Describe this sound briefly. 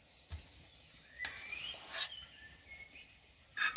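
A metal spoon scraping and clinking against a stainless steel pot and a metal ring mould as mashed potato is scooped out and pressed into the ring. The clinks and scrapes come in short separate strokes.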